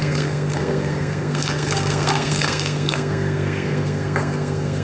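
Small wire whisk stirring gram-flour batter in a glass bowl, its wires giving a few faint clicks against the glass, over a steady low hum.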